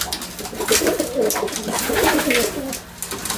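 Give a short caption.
Several domestic pigeons cooing in clusters of warbling calls, with a few sharp clicks among them.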